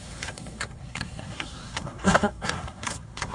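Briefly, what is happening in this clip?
Handling noise as gear is rummaged through in a tackle bag: a run of small clicks and rattles.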